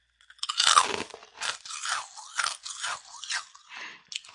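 Crunchy bite into brittle homemade dalgona (Korean honeycomb sugar candy), the loudest crunch about half a second to a second in, followed by a run of crunchy chews about two a second.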